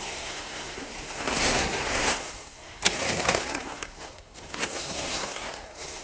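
Crinkling and rustling of plastic air-pillow bubble wrap and crumpled brown packing paper being handled in a wooden shipping crate, coming and going unevenly with a sharp crackle about two and a half seconds in.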